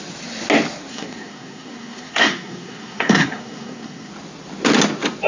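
A few separate sharp knocks and taps about a second or more apart, with a quick cluster near the end, from toddlers knocking a small plastic toy and their hands against a window pane and its sill.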